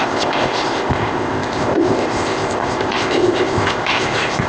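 Chalk writing on a blackboard: irregular sharp taps and scratches as the letters are drawn, over a faint steady room hiss.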